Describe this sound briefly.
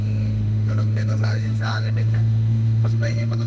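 Honda Civic engine with a loud aftermarket Cherry Bomb–type muffler, heard inside the cabin.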